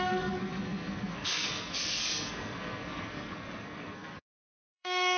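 Train horn sounding over a low rumble, with a burst of hiss about one and a half seconds in; the sound cuts off suddenly, and after a short silence a locomotive horn sounds again near the end.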